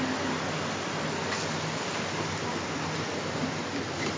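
Steady din of a busy city street: traffic noise with a faint low hum and a few light clicks.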